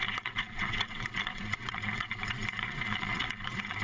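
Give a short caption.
Winged micro sprint car's engine running steadily at low speed, heard from the cockpit.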